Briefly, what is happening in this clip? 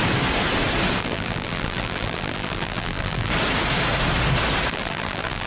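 Steady rain falling through a thunderstorm, with rolling thunder.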